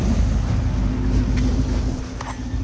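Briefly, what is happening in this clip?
Steady low drone of a paddle boat's engine.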